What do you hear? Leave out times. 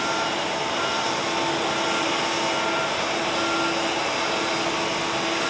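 Boeing 777-300 airliner's twin jet engines running as it taxis close by: a steady rush with several held tones.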